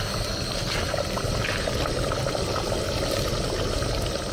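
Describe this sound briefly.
Liquid bubbling steadily in a cooking pot of soup, with a few sharp clicks.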